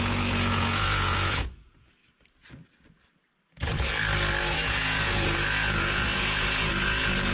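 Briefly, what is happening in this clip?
Cordless jigsaw cutting a round hole through wooden wall siding, its motor running steadily.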